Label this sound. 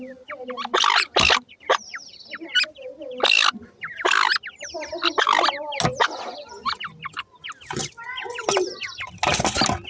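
francolin chick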